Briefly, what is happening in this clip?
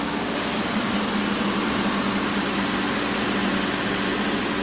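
The diesel engine of a 2015 Caterpillar 420F backhoe loader running steadily, an even, unchanging engine drone.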